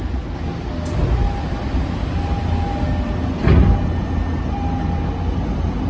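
Passenger doors of a Tokyo Metro 05 series train sliding shut, ending in a loud thud as they meet about three and a half seconds in, over the low steady hum of the stopped car.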